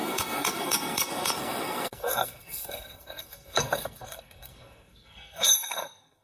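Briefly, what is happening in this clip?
Handheld gas torch hissing steadily as it heats a seized bolt in a rusty steel flange.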